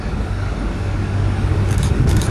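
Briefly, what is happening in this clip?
Two coupled Class 150 Sprinter diesel multiple units (four coaches) passing close along the platform. The diesel engines give a steady low drone and there are a few clicks.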